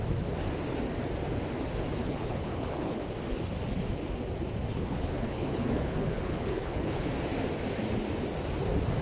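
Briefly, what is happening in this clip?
Surf breaking and washing up a sandy beach, with wind buffeting the microphone in a steady rumble.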